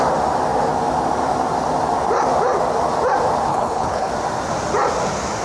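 A dog barking: five short single barks at uneven gaps, over steady background noise.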